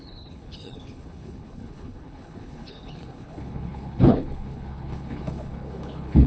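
Wind rumbling on the microphone with a few faint high chirps. Then, inside the boat's cabin, a low steady hum with two loud knocks; the hum grows stronger after the second knock.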